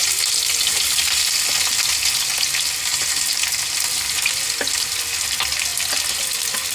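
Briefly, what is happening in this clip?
Sliced onions sizzling and crackling in hot mustard oil in a kadai, stirred with a wooden spatula. The sizzle is loudest as the onions go in.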